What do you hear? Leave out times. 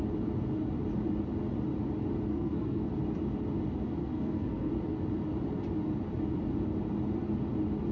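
Boeing 737-9 Max's CFM LEAP-1B engines heard from inside the cabin, a steady drone with a constant low hum that neither spools up nor down.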